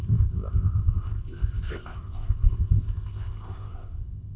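Water lapping and splashing against a small boat's hull at sea, in irregular slaps, over a steady low drone.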